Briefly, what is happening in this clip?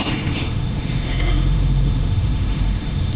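Wire spider strainer clinking and scraping against an aluminium kadai as fried dried red chillies and curry leaves are scooped out of hot oil.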